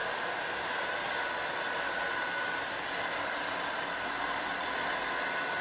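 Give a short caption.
Deckel FP 3 NC universal tool milling machine running under power: a steady mechanical whir with a high, steady whine on top.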